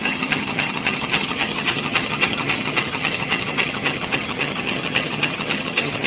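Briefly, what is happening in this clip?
Rear engine unit of a live-steam Tasmanian M class Garratt running in steam, giving rapid, even exhaust beats with the clatter of its cylinders and valve gear.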